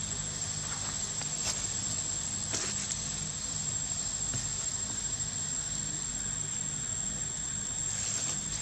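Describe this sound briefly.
Insects trilling steadily at a high pitch over a low steady hum, with a few faint short rustles.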